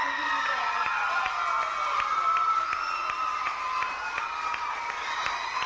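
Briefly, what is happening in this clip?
An audience cheering, whooping and shouting, with many high-pitched young voices holding long cheers over one another. Scattered handclaps run through it.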